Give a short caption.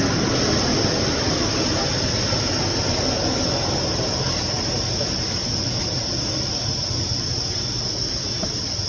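Steady, high-pitched drone of forest insects, with a low background rumble and faint distant voices.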